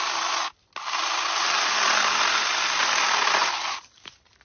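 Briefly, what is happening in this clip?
Bosch EasyChain cordless mini chainsaw cutting through dry branch wood.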